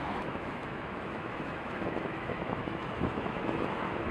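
Airbus A380 jet engines giving a steady rushing rumble as the aircraft rolls down the runway after landing, mixed with wind on the microphone.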